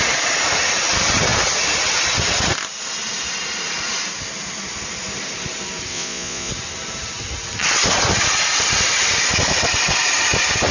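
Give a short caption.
Plasma cutting torch on a portable CNC gantry cutting steel plate.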